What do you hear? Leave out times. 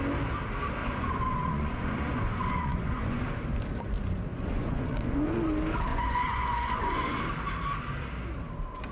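BMW E36's straight-six engine revving up and down over and over as the car drifts.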